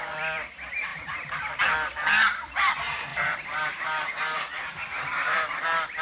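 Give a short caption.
A flock of domestic geese honking and calling, many short calls overlapping almost without pause.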